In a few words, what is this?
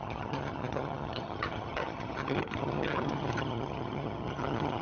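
BMX bike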